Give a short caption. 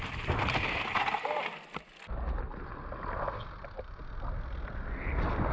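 Mountain bike ridden fast down a dirt trail: wind rushing over the rider's camera microphone, tyre noise on loose dirt, and repeated rattles and knocks from the bike over bumps.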